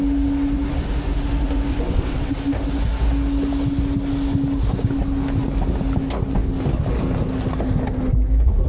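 Heil Freedom half-pack rear-loader garbage truck running a packing cycle: a steady hydraulic whine over the engine's low rumble, the pitch sagging slightly near the end. A few sharp cracks of trash breaking come midway as the packer blade sweeps the hopper.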